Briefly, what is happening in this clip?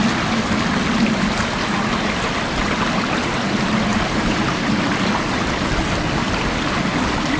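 Small forest brook running over rocks and stones in shallow riffles: a steady rushing and gurgling of water.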